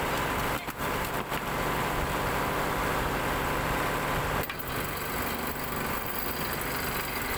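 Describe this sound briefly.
Engine on a fishing boat running steadily, a continuous loud drone.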